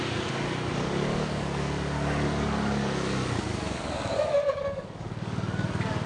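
A motor vehicle engine running with a steady low hum, which breaks off about three and a half seconds in and picks up again a second or so later.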